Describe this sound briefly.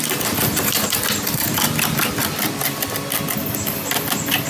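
Rapid, irregular light wooden clicks and taps: the slats of a wooden lattice grid knocking against each other and against a wooden ring as the grid is pressed and shifted into place.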